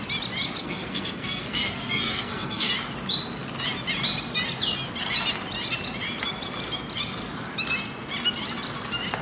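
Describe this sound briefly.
Many birds chirping and calling in a dense, continuous chorus of short high notes, with a low steady hum underneath.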